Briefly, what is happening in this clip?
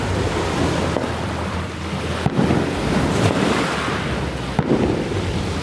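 Distant fireworks over the sea: scattered sharp cracks and bangs at irregular intervals, over the hiss of waves washing on the shore and wind on the microphone.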